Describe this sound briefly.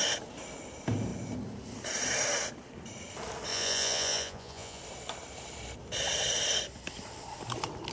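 Breathing through a Dräger self-contained breathing apparatus.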